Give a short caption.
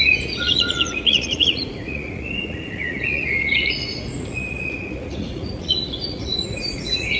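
Many small birds chirping and twittering over a steady background hiss.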